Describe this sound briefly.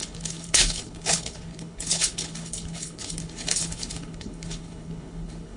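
Foil trading-card pack wrapper crinkling as it is torn open and crumpled by hand.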